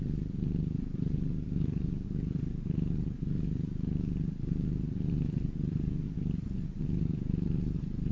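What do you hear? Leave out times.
Domestic cat purring close up.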